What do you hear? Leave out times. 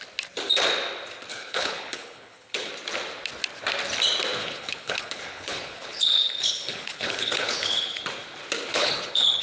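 Squash rally: the ball knocking off rackets, walls and floor in quick sharp strikes, with short high squeaks of court shoes on the wooden floor between them.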